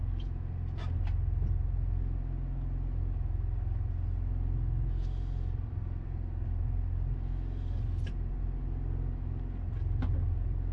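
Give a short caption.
Fishing boat's engine running with a steady low drone, with occasional knocks and clatter of ice and the lid of a cooler box being handled.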